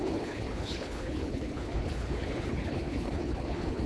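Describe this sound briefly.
City street traffic passing on the avenue.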